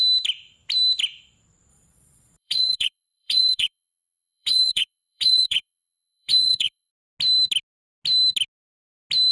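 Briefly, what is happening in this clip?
Male tailorbird (prenjak kepala merah) calling loudly and insistently: a long run of short, ringing, high notes, each dipping slightly in pitch, given mostly in quick pairs with brief pauses between the groups.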